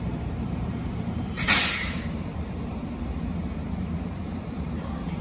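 Standing E257-series electric train with its onboard equipment running in a steady low hum; about one and a half seconds in, one short, loud hiss of compressed air being let out of its air system, fading within about half a second.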